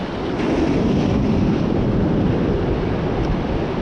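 Ocean surf washing and churning close around a wader standing in the waves, with wind rumbling on the microphone. The wash swells a little louder about half a second in and stays steady.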